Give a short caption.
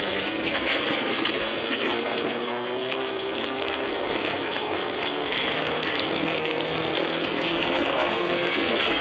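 Car engine heard from inside the cabin, its revs rising and falling as it drives, over steady loud road noise from the tyres on a wet, slushy road.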